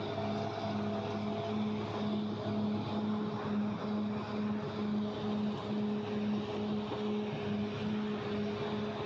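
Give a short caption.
Caterpillar D6R XL crawler bulldozer's diesel engine running steadily as the dozer travels along a track, with an even pulsing beat under the engine note.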